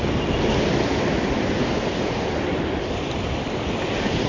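Ocean surf washing steadily against a rock ledge, with wind rumbling on the microphone.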